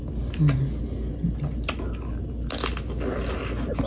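Boiled crawfish being peeled and eaten by hand: scattered sharp cracks of shell breaking, with a louder cluster of cracking and crunching a little under three seconds in.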